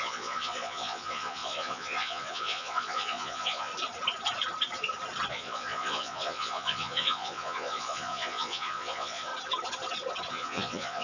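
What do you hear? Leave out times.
Steady trickling, running-water noise with a faint, unbroken high tone and many tiny irregular ticks.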